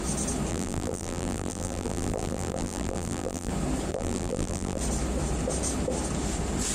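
Felt-tip whiteboard marker writing on a whiteboard: a string of faint, short squeaks and taps as the strokes of an equation are drawn, thinning out about six seconds in.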